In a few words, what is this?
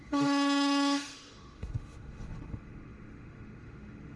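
horn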